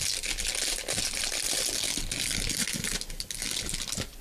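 Clear plastic wrapper crinkling and crackling as it is peeled off a trading card by hand, in quick irregular bursts that stop about four seconds in.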